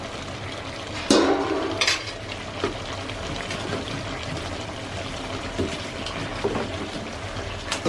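Pork curry sizzling in an iron wok over a wood fire, with a loud clatter about one and a half seconds in and a few lighter knocks. Near the end water goes into the hot pan and hisses up into steam.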